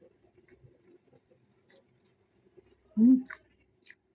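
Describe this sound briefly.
Close-miked eating sounds: soft wet mouth smacks and clicks of chewing.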